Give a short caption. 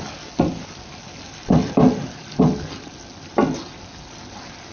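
A spatula stirring chicken curry in a pan, knocking against the pan in irregular clusters of sharp clicks, over the faint steady bubbling of the simmering sauce.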